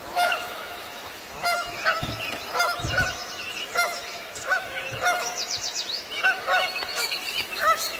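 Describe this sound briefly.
Birds calling.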